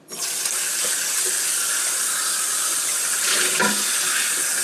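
Kitchen sink tap turned on a moment in, then water running steadily into the sink for washing dishes. A single sharp knock about four seconds in.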